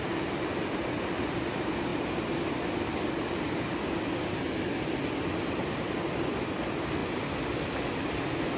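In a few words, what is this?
river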